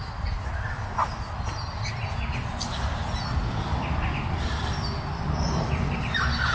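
Outdoor background: birds chirping now and then over a steady low rumble, with a few faint clicks.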